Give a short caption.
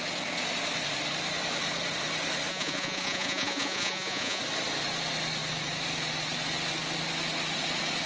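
Massey Ferguson tractor's diesel engine running steadily while driving, heard from the driver's seat.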